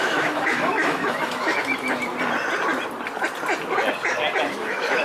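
Waterbirds on a lake calling: many short, overlapping calls follow one another, with one brief rising call just after the start.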